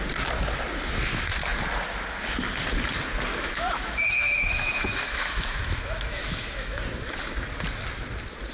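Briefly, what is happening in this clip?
Wind rumble on a player-worn action camera while skating on ice hockey, with skate blades scraping the ice and sharp clicks of sticks and puck.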